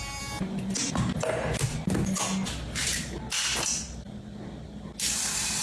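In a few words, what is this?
toothbrush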